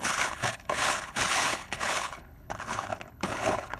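A wooden spoon stirring dry nuts, pumpkin seeds and then cashews, in disposable aluminium foil pans: a crunchy rattling and scraping in about five strokes with short pauses between them.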